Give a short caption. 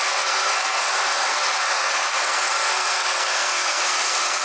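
Small Craftsman benchtop drill press running at a steady speed with a constant motor whine, its bit drilling through a hard plastic engine motor mount.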